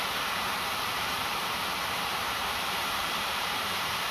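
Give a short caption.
Steam hissing steadily and loudly from the standing LMS Jubilee class steam locomotive 45596 Bahamas, an unbroken roar of escaping steam that holds the same level throughout.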